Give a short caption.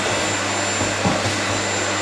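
Canister vacuum cleaner running steadily, its wand and floor nozzle worked over a wooden floor, with a few brief knocks along the way.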